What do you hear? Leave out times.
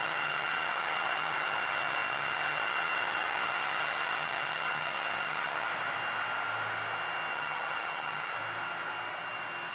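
Automatic hot-air floor welding machine running as it welds a floor seam: a steady blower hiss with a thin high whine.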